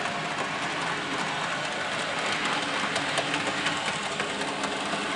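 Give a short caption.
N scale model trains running on the track: a steady whir of the small locomotive motors and wheels on the rails, with a few light clicks now and then.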